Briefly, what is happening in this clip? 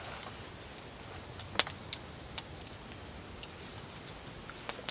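A small wood campfire crackling quietly.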